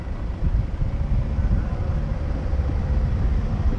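Low, steady rumble of city road traffic: car engines and tyres moving through the intersection.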